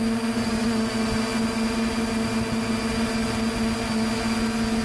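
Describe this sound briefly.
3DR Iris+ quadcopter's electric motors and propellers running with a steady multi-tone hum, picked up by the GoPro mounted on the drone.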